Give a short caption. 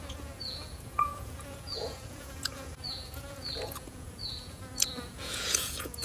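Forest insects.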